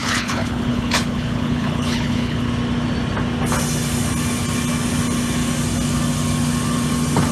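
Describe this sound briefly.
Sawmill saw running with a steady motor hum while cutting teak logs.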